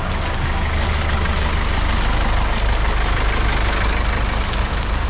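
Riding noise from a plus-tyre kids' mountain bike on a muddy towpath: a steady low rumble of tyres on the rough wet surface and wind on the helmet-camera microphone, with scattered small clicks and rattles.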